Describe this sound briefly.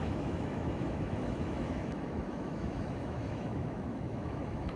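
Steady rumbling wind on the microphone mixed with the wash of ocean surf against the cliff base below.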